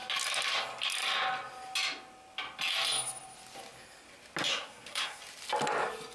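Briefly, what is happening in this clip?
A run of separate metal clinks and knocks, several ringing briefly, from a 7/8-inch deep socket wrench tightening the terminal nuts of an electric boil-kettle heating element.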